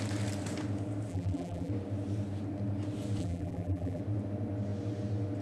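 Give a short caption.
Steady machine hum, like a fan or motor running, holding several fixed tones throughout.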